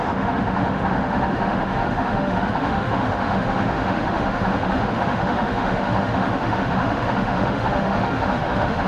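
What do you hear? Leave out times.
Heavy truck-mounted crane's diesel engine running steadily under load.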